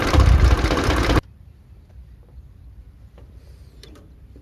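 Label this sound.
tractor engine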